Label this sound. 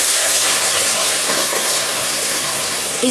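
frying sizzle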